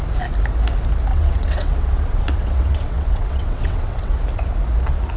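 Close-up wet chewing of raw salmon sashimi, with many small irregular sticky smacks and clicks, over a steady low hum.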